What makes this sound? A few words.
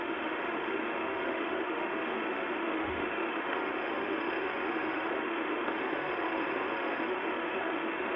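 radio static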